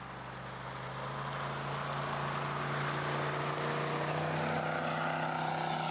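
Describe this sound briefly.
Small motorboat's engine running hard at speed, its pitch slowly rising and falling as the boat passes and turns.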